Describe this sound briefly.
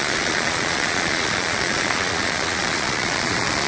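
Small woodland waterfall spilling over rock ledges into a pool: steady rushing water, growing louder as it is approached.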